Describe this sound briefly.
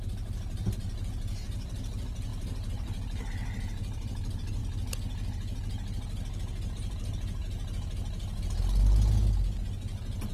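1979 Jeep J10's AMC 360 V8 on dual straight pipes, heard from inside the cab, being hard to start while warm.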